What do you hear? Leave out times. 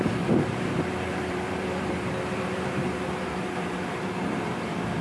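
Steady low hum with wind noise from an Amtrak Acela Express trainset approaching in the distance, no horn sounding.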